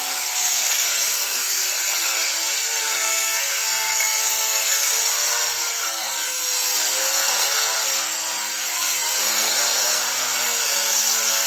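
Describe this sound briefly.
Angle grinder with a cut-off disc cutting through sheet metal: a loud, continuous hiss of disc on metal over a motor whine whose pitch wavers as it is loaded.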